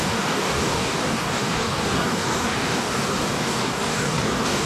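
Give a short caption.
Mountain stream rushing over boulders in a small whitewater cascade: a steady, even rush of water.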